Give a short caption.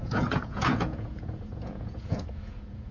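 Plastic wrestling action figures handled in a toy ring.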